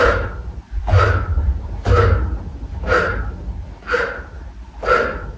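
A woman breathing out sharply in a steady rhythm, about one breath a second, seven in all. The breaths keep time with her arm pumps in a Pilates abdominal exercise.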